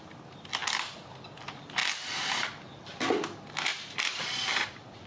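Cordless power tool running in a few short bursts to back out camshaft bearing-cap bolts on a cylinder head, with sharp metallic clicks and taps between the runs.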